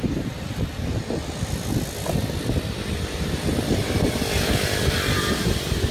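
Wind buffeting the microphone in uneven gusts, a low rumble that never lets up, with a brighter hiss swelling up in the middle and fading again.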